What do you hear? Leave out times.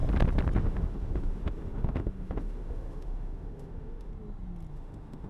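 Inside a Toyota GR Supra (A90) being driven hard: loud wind and road noise over the engine at high revs.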